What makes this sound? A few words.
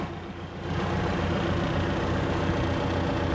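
excavator engine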